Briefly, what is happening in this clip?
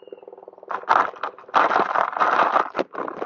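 Skateboard rolling over pavement: a run of sharp clicks and knocks.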